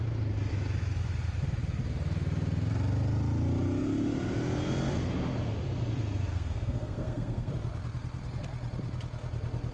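Honda CB500F's parallel-twin engine running as the bike is ridden slowly, the revs rising about two seconds in and again around five seconds, then easing off to a slow, pulsing low-rev beat near the end as the bike slows.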